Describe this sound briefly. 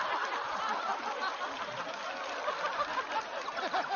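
Studio audience laughing loudly together, many voices at once.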